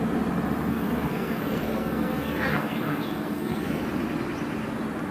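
Low, steady rumble of a train moving away from the level crossing, slowly fading. A brief bird call cuts in about halfway through.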